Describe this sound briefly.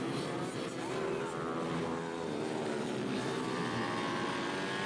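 Small single-cylinder pitbike and Ohvale minimoto race bikes at full throttle on a racing lap, several engines overlapping as the bikes pass one after another. The engine pitch climbs, drops at each gear change, and falls away as each bike goes by.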